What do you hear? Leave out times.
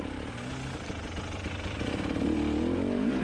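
Enduro dirt-bike engine revving up and down in repeated short bursts under load, as a rider works the bike over a rough obstacle.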